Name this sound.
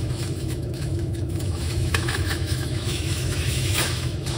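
room hum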